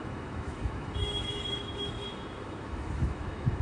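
Low background rumble with a few soft knocks. A little over a second in, a steady high tone sounds for about a second, like a beep.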